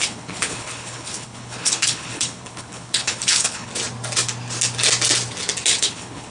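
Scissors snipping open a small plastic snack packet, a series of short sharp snips and crinkles of the wrapper, busiest in the second half.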